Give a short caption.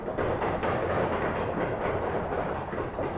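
Small audience applauding, a dense patter of handclaps that starts suddenly and goes on steadily.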